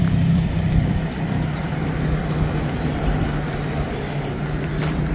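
Steady low engine hum that holds evenly throughout, over a light noisy background.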